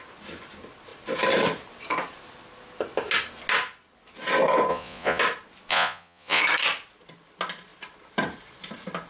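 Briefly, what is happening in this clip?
Hammer blows on a hoop driver, knocking the steel hoops down onto a small cherry-wood barrel to tighten the staves: irregular wood-and-metal knocks, some coming in quick pairs, a few ringing briefly.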